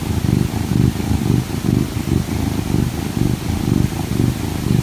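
Domestic cat purring close to the microphone: a faint, low, continuous rumble that pulses in a steady rhythm.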